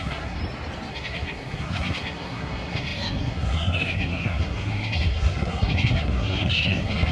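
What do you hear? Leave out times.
Small birds chirping in quick repeated trills.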